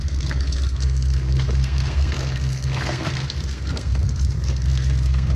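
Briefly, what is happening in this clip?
Small waves lapping and trickling against a boat hull in irregular little splashes, over a steady low hum.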